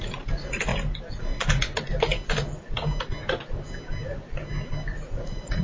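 Computer keyboard typing: irregular keystrokes, a few a second, as a short command is entered, over a steady low hum.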